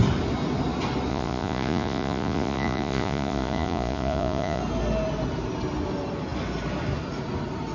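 Life Fitness treadmill winding down: the motor's whine falls steadily in pitch as the belt slows from a running to a walking pace. Heavy running footfalls on the belt stop just at the start, and lighter walking steps follow.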